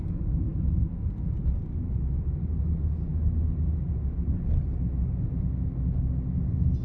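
Steady low rumble of a moving car heard from inside the cabin: engine and tyre noise while driving.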